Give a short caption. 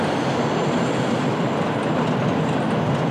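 Train running slowly on curved track: a steady rumble of wheels on rail.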